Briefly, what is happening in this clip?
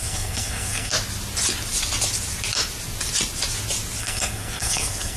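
Smooth-finished game cards being counted out and laid down one by one on a wooden table.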